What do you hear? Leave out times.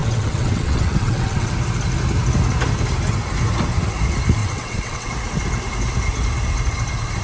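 The 350 small-block V8 of a 1969 Camaro SS runs steadily at idle.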